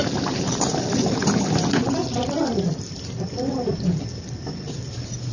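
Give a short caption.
Chicken curry simmering and bubbling in a kadai on a gas stove.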